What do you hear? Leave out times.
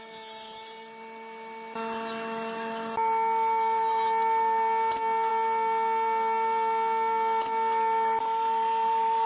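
Table saw running with a steady whine while hardwood strips are ripped along the fence. The cutting hiss comes in three passes with short breaks between them.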